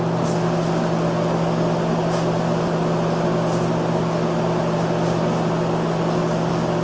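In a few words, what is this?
cicada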